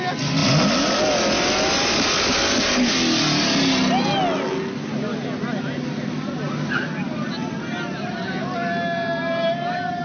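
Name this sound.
car engine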